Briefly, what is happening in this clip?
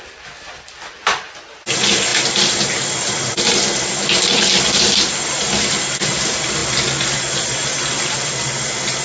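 Fingertips scrubbing shampoo lather through wet curly hair, a faint squishy rubbing.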